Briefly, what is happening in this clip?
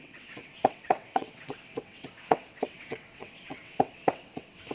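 Wooden pestle pounding lemongrass, garlic and yellow spice paste in a mortar.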